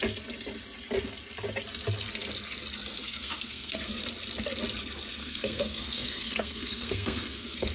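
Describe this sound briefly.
Hot water from a kitchen tap running steadily onto ice cubes in a stainless-steel sink, with a few short sharp knocks scattered through it.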